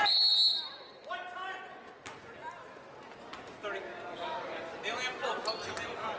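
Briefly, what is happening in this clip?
A basketball being dribbled on a hardwood gym floor, with repeated knocks echoing in a large gym, while players and spectators shout.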